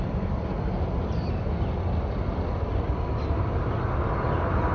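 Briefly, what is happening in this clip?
Jet airliner passing.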